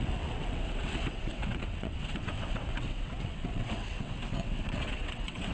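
Great Eastern J15 0-6-0 steam locomotive No. 564 rolling slowly past tender-first: a steady low rumble with scattered clanks and clicks from the wheels and running gear.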